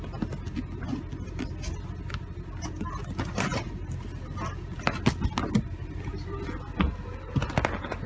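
Kittens clambering and play-fighting on a fabric couch cushion: faint, irregular scratches and clicks of their claws, with a few sharper taps scattered through.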